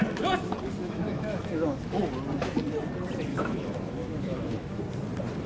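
People's voices talking in the background, no single speaker standing out, over outdoor background noise.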